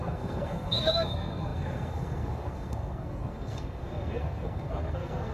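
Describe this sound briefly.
Outdoor ambience at a floodlit football pitch: a steady low rumble, with distant players' shouts and talk.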